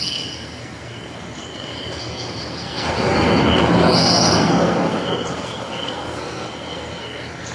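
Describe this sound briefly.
Birds calling, one with a steady run of short chirps, over the faint wash of the sea.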